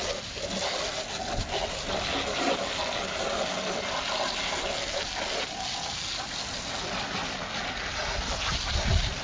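Garden hose spray nozzle sending a steady jet of water onto a backpack leaf blower's engine and the stone wall under it, an even hiss with splashing, as it rinses off degreaser.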